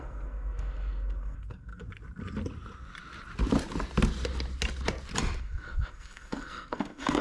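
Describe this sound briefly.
Handling noises: irregular clicks, knocks and crinkling of things being moved about.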